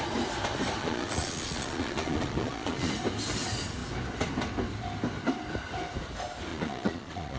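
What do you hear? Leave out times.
A JR E217-series electric multiple unit rolling past close by, its wheels clattering over rail joints with a periodic thump and a low motor hum.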